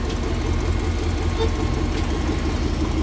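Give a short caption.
Engine of an off-road 4x4 running at a steady idle close by, an even low rumble.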